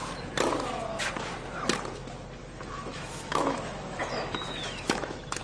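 Tennis ball impacts on a clay court: a handful of sharp single knocks, a second or more apart, from the ball bouncing and being struck, over steady crowd noise. A brief falling whistle comes a little past the middle.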